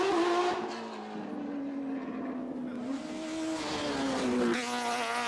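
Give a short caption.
Rally cars at full throttle.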